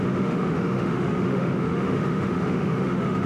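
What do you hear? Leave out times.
Cabin noise of a Ford Tri-Motor in flight: the loud, steady drone of its three radial engines and propellers.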